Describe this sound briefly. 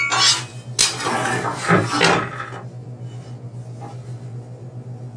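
Metal clinks and rattles of tools and parts being handled on a metal table saw top while the saw is set up for an angled cut.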